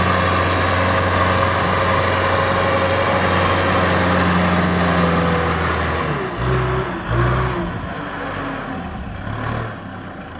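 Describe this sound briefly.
Kubota M6040 tractor's diesel engine running under load as it hauls a trailer of rice sacks through a muddy field.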